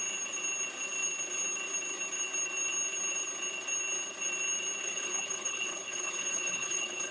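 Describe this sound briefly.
Wind-up alarm clock ringing loudly and without a break, a steady high-pitched ring that starts abruptly.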